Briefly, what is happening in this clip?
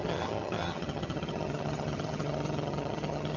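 Supmix 62 cc two-stroke chainsaw running loud on its first start, idling a bit high by the owner's account. The throttle is blipped several times.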